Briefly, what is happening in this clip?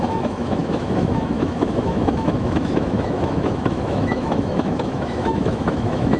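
Narrow-gauge train running along the line: a steady rumble of wheels on rail.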